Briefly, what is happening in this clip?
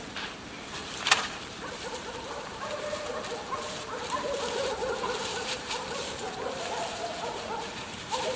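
A small wooden bird feeder being knocked to empty it: a few sharp knocks.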